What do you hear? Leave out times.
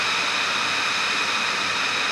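F-35B's F135 jet engine running at idle on the ground: a steady, loud whine of several held high tones over a rush of noise.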